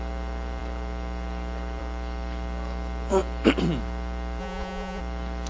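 Steady electrical mains hum with many even overtones. About three seconds in comes a brief voice sound, falling in pitch.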